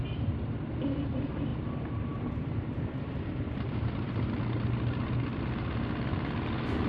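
Motorcycle engine running while riding, with wind rushing over the bike-mounted camera's microphone; it grows a little louder near the end.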